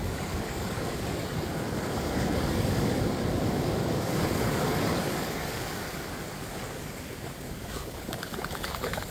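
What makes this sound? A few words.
ocean surf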